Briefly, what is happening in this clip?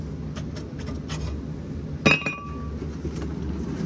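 Metal clinks and taps as the steel U-bolts are pulled off a truck's rear axle.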